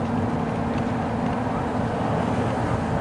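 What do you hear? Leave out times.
Road noise of a moving car heard inside its cabin.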